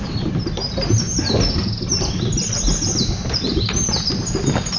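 Songbird singing a string of quick, high, slurred phrases one after another in forest.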